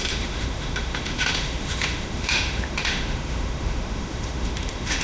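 A handful of faint, scattered clicks and taps of small metal and plastic parts being handled: an airsoft gearbox and lower receiver being picked up and turned in the hands. The two sharpest clicks come a little past the middle.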